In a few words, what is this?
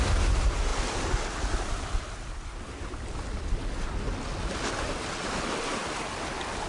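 wind and waves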